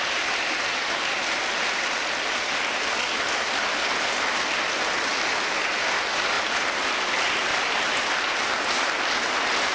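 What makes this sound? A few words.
applause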